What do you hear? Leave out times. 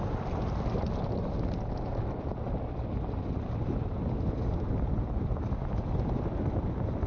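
Wind rushing over the microphone of a camera mounted outside a moving vehicle, steady and loud, over the low rumble of the vehicle on the road.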